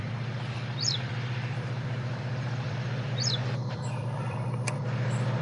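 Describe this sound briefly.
WDP4D diesel-electric locomotive's EMD two-stroke engine running under load as the train approaches, a steady low drone that grows steadily louder. Its dark exhaust smoke shows it working hard.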